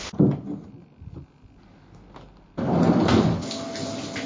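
A brief burst of TV-static hiss, then a sharp knock about half a second in. From about three seconds in a shower runs, with water spraying steadily.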